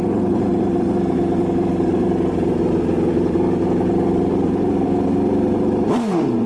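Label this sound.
motorcycle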